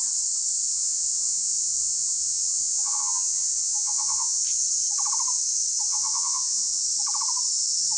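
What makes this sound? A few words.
animal call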